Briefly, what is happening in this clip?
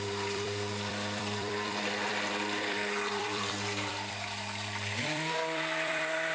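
Handheld stick (immersion) blender running continuously in a stainless steel pot, blending cold-process soap batter.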